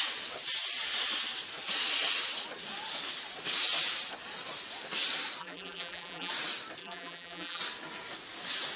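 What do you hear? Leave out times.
Narrow-gauge steam locomotive pulling away: a sudden loud hiss of steam.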